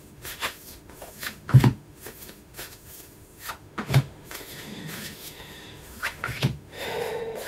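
Oracle cards being handled and spread out: a run of quiet, short card flicks and taps, with a longer sliding rustle near the end.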